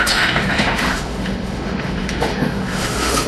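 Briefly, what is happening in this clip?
Coconut water poured from a carton into a glass jar of ice.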